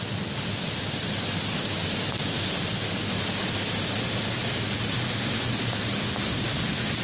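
Steady, even hiss throughout, with a couple of faint ticks.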